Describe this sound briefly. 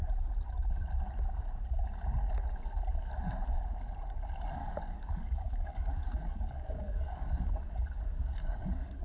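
Underwater sound picked up through an action camera's waterproof housing: a steady, muffled low rumble of moving water with scattered small clicks and crackles.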